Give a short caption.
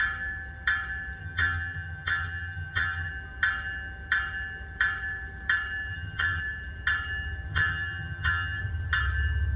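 MBTA push-pull commuter train arriving, cab car first.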